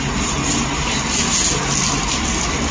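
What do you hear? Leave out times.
Kitchen knife slicing through fried pork belly and tapping on a wooden chopping block: scattered faint short clicks over a low steady hum.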